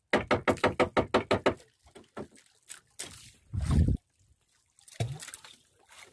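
A knife chopping squid bait on wood, a quick run of about ten chops in a second and a half. Scattered lighter knocks and a dull thump about three and a half seconds in follow.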